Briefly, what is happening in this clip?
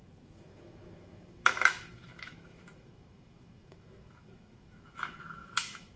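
Small metal clicks and taps from jewellery pliers, wire and steel beads worked on a metal hoop earring.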